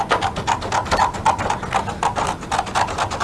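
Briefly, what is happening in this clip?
Scissors cutting a sheet of black construction paper into strips.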